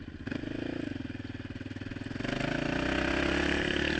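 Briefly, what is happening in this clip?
ATV engine revving up and easing off several times under throttle on a rough dirt trail, with a few sharp knocks as the quad bounces over the ground.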